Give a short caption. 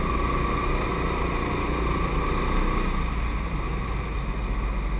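Racing go-kart heard from on board at speed.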